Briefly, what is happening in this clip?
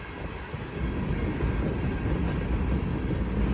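Loaded freight cars of a CN train (tank cars, a covered hopper, a centerbeam lumber car) rolling past.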